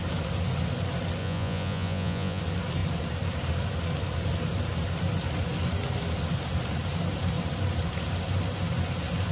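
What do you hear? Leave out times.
Marinated beef slices sizzling and crackling in butter and marinade in a nonstick frying pan, over a steady low hum.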